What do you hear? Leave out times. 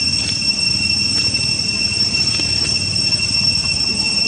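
A steady, high-pitched insect drone, typical of a cicada chorus, holding one unbroken pitch with a fainter higher overtone, over a continuous low rumble.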